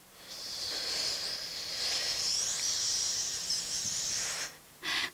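A woman's long, breathy hiss through pursed lips, lasting about four seconds, imitating the rustle of wind hissing through marsh reeds. A short, sharp breath follows about four and a half seconds in.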